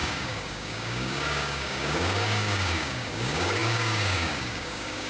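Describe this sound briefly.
2005 Toyota Corolla CE's 1.8-litre four-cylinder engine free-revving in park, heard from the driver's seat. A series of throttle blips, each rising to about 3000 rpm and falling back.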